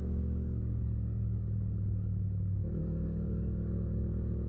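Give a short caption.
Yamaha MT-07 (FZ-07) 689 cc parallel-twin engine and exhaust under way, heard raw from the rider's position without wind noise. Its note climbs under throttle and drops suddenly several times as the throttle is rolled off or a gear is changed.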